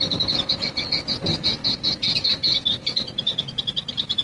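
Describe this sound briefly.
Edible-nest swiftlets twittering: a dense, unbroken stream of rapid high chirps.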